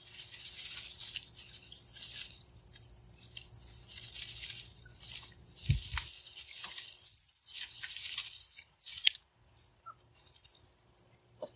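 Ducks rummaging with their bills through shredded plastic Easter grass in a treat basket: a dense, crinkling rustle that thins to scattered clicks about nine seconds in, with one low thump about halfway.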